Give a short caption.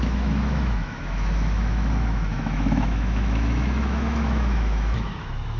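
Mitsubishi Pajero Sport's common-rail diesel engine pulling the 4x4 along an off-road track, revving up and easing off. The sound changes abruptly several times.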